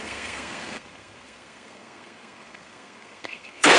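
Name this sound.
gunshot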